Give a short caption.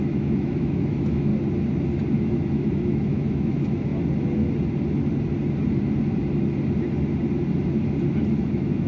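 Airliner cabin noise while taxiing: a steady low rumble from the jet engines at taxi power, with a constant low hum underneath.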